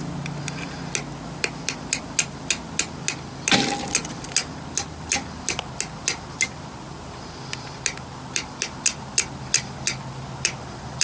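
Flint and steel: a small hand-forged steel striker struck against a piece of chert in quick, sharp clicks, about three a second, in two runs with a short pause between, as sparks are thrown at char cloth that has not yet caught. A brief scuffing sound about three and a half seconds in.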